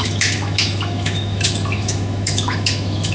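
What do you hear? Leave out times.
Sphynx kitten lapping water from a bowl.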